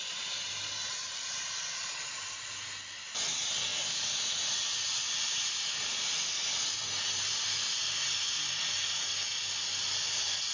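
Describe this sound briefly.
Hand-held gas torch flame hissing steadily as it heats cast brass while a filler rod is fed into the joint.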